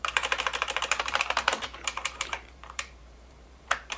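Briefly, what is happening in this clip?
Typing on a computer keyboard.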